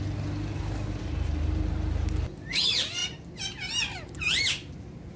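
Alexandrine parakeets giving four or five loud calls, each sweeping up and down in pitch, from about halfway in. Before them a steady low rumble runs and then cuts off abruptly.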